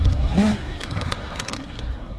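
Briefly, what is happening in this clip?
Husqvarna TC85 85cc two-stroke motocross bike engine revving hard on the track. Its pitch climbs and drops again and again as the rider works the throttle and shifts.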